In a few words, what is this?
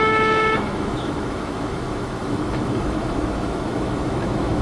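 vehicle horn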